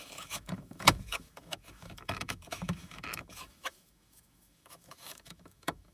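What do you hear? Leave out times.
A flathead screwdriver prying at a plastic switch panel in a Mk3 Volkswagen Jetta/Golf dashboard: scattered clicks, taps and short scrapes of plastic trim.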